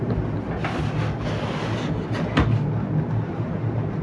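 A cardboard tablet box's lid is slid up and off its base: a soft papery scrape lasting about a second and a half, then a single light knock of cardboard.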